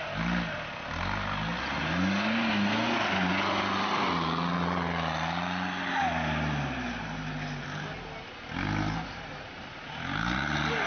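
4x4 jeep engine revving hard under load, pitch rising and falling, as it climbs and drives through loose dirt, with a hiss of soil thrown by the spinning tyres.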